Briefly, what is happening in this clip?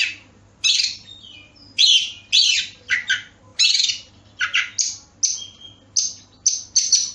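Oriental magpie-robin singing.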